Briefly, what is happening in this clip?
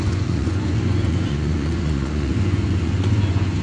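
Steady low machine rumble, like an engine or motor running.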